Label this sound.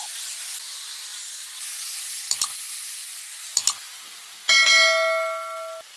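angle grinder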